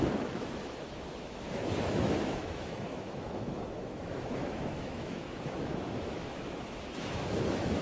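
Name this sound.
ocean waves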